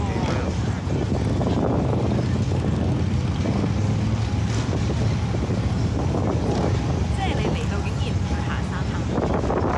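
Wind buffeting the microphone of the camera on the SlingShot ride's capsule as it hangs and turns high in the air, a loud, steady low rumble with faint voices of the riders now and then.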